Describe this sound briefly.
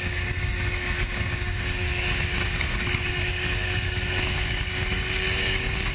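Ultralight airplane's engine and propeller running steadily in cruise flight, a constant drone with a steady tone, mixed with heavy wind rush in the open cockpit.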